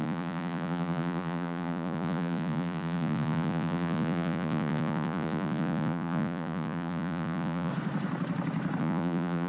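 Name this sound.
helicopter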